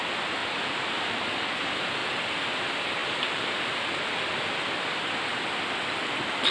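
Steady, even hiss of water, with a faint tick about three seconds in and a short sharper sound near the end.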